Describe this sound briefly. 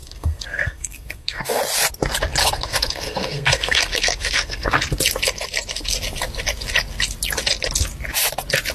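Close-miked eating: chewing and crunching food with many small wet mouth clicks.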